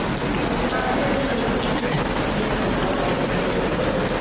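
Steady rain falling on a wet station platform: an even hiss with scattered drip ticks.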